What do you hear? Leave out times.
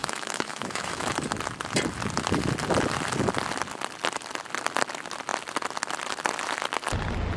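Rain falling on an umbrella overhead: a dense, steady patter of drop hits.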